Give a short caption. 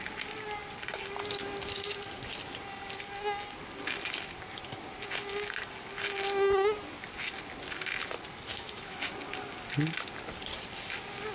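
A flying insect buzzing close by, swelling loud several times as it passes and fading between, over a steady high whine. Scattered small clicks and cracks come from an ocelot biting little pieces off an eggshell.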